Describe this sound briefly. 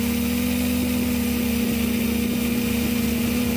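Quadcopter's four brushless 1100kv motors spinning 10x5-inch propellers, heard from the onboard camera.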